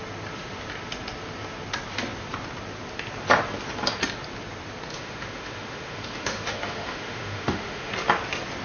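Scattered light clicks and taps from RS-232 cable plugs being pushed into small media player boards and the players being handled on a table, about a dozen over the stretch, the clearest near the middle.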